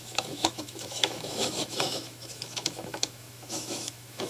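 Plastic parts of a NAD C540 CD player's disc-loader mechanism clicking and rubbing as it is moved by hand, with scattered light clicks at irregular intervals.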